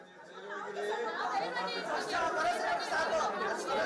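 Several people talking over one another at once. The jumble of voices is quieter in the first second, then grows loud and dense.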